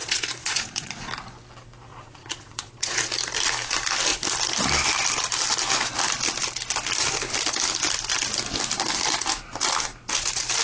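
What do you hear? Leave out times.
Foil wrapper of an Illusions football card pack crinkling and tearing as hands work it open.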